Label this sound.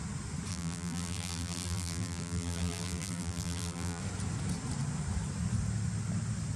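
leaf rustling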